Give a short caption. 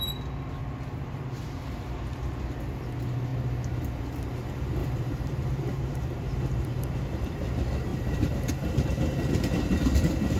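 Metra bilevel passenger cars rolling out along the platform: a steady low rumble and drone that grows louder.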